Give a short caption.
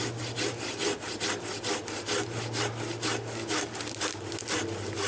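Wood being sawn by hand in repeated back-and-forth strokes, with many scattered sharp clicks and snaps.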